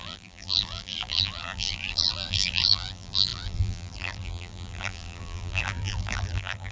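Jungle bush quail calling: a rapid, overlapping run of short, high chirping notes, thickest in the middle and thinning toward the end.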